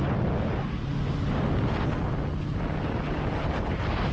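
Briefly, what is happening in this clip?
Motorcycle riding at road speed: heavy wind rushing over the action camera's microphone, with the engine's low hum underneath shifting in pitch now and then.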